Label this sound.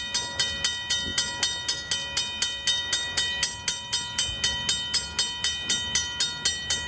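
crossing bell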